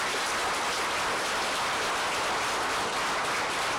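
Audience applauding: loud, dense clapping that fills the room.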